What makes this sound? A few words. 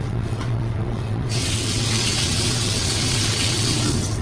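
spray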